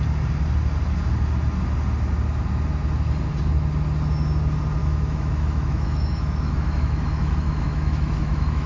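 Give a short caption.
GEU-40 diesel-electric locomotive running with a steady low engine drone during shunting, with a few faint high squeals from the wheels on the rails.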